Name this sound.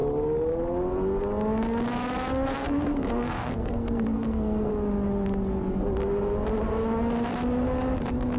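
motorcycle engine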